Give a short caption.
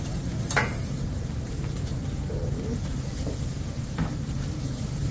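Fried rice sizzling on a hibachi steel griddle as metal spatulas scrape and push it around.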